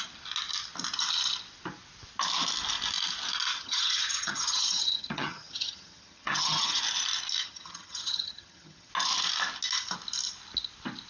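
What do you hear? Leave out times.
Dry corn kernels poured by hand into the metal measuring cell of a Farmex MT-PRO grain moisture meter, rattling and clicking.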